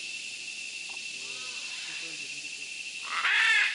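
Nature ambience: a steady high hiss with faint bird-like calls, then one loud harsh bird call near the end.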